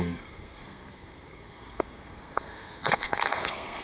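A man's voice with a drawn-out wordless sound falling in pitch at the start. About three seconds in comes a quick run of about eight sharp clicks lasting under a second.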